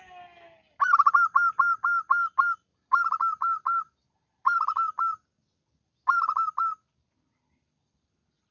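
Zebra dove (perkutut) calling: a faint gliding note at the start, then four quick runs of short, evenly repeated coos, the first run the longest. It is a lure call meant to draw a rival dove.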